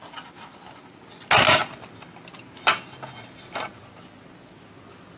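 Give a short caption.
Black plastic housing of a Weber rotisserie motor being pried apart by hand.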